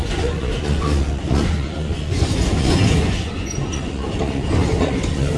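R46 subway train running on the track, heard from inside the car as a loud, steady low noise.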